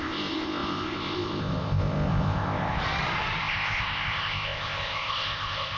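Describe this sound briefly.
Boeing 777-281ER's Pratt & Whitney PW4090 turbofans spooling up to takeoff power.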